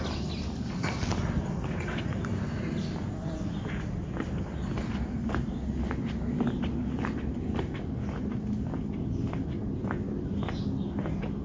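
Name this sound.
footsteps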